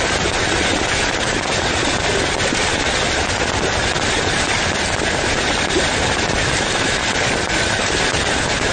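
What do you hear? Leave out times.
Steady rain falling, with many scattered sharp drops tapping close by.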